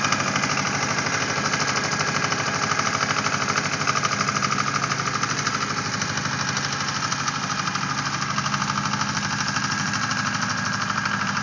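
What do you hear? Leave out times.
Small Yanmar compact tractor's diesel engine running steadily.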